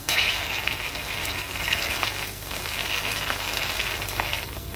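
Cut okra frying in oil in a kadhai over low heat: a steady sizzle with small crackles. It starts about a quarter second in, dips briefly around the middle, and dies down near the end.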